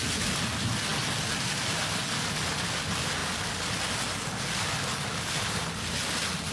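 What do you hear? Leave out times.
Water rushing and splashing in a moving boat's wake, a steady loud hiss with wind buffeting the microphone.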